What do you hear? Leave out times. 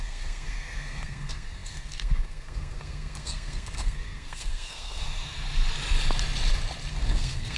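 Wind rumbling on the microphone.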